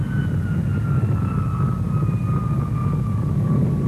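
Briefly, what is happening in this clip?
Avro Vulcan's Bristol Olympus jet engines rolling past: a steady low rumble with a high whistle over it that falls slowly in pitch.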